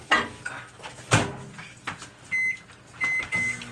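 A few knocks and clatters, then a microwave's keypad beeping three times about two and a half seconds in, after which the microwave starts running with a low steady hum.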